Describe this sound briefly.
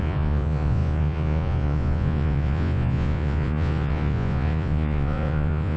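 Steady, loud rumble of a high-speed tour boat running flat out: engine drone and rushing water mixed with strong wind buffeting the microphone.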